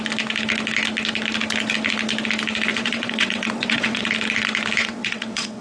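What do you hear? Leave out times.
Fast, continuous typing on a custom mechanical keyboard: Gateron KS3 switches in a carbon fiber plate, a fully foamed case and GMK doubleshot ABS keycaps.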